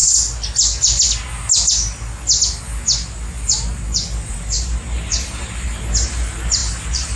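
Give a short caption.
A bird chirping faintly.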